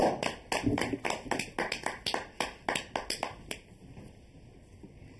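A small group of people applauding, the claps thinning out and stopping about three and a half seconds in.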